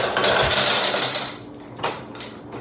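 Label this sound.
gumballs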